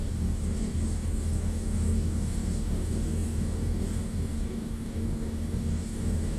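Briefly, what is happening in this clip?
LiAZ-4292.60 diesel city bus in motion, heard from inside the cabin: a steady low engine drone and road noise.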